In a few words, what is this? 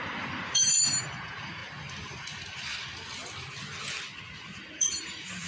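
metal clink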